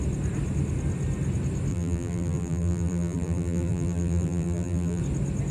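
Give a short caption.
Steady low diesel rumble and hum of a passenger train standing at the platform with its engines idling, under a steady high-pitched whine.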